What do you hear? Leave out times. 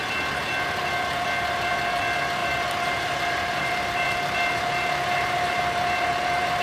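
EMD GP9 diesel locomotive running close by, its engine rumble mixed with several steady high whines.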